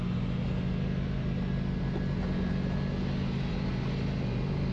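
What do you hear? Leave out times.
Side-by-side UTV engine running steadily while cruising along a dirt trail, its pitch rising and falling a little with the throttle, over a constant haze of road and wind noise.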